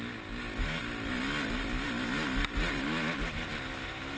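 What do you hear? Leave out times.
Single-cylinder four-stroke KTM motocross bike engine revving hard and backing off again and again, its pitch climbing and dropping as the throttle opens and closes.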